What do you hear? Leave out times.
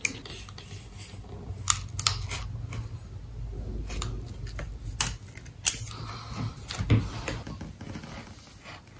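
Craft knife cutting paper pattern pieces along a steel ruler and on a cutting mat.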